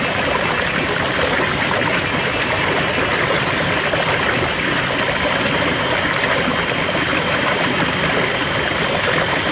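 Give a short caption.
Small rocky creek running: water flowing and trickling over stones in a steady, even rush, a little louder for the first moment.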